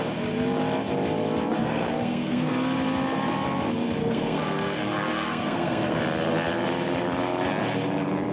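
Vintage road-racing motorcycle engines running hard at high revs, the pitch climbing as they accelerate and falling briefly about five and a half seconds in before climbing again.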